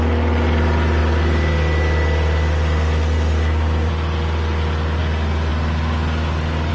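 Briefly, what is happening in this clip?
Compact cab tractor's diesel engine running steadily while it works soil with its front-end loader, a strong low hum throughout. A thin high whine comes and goes above it.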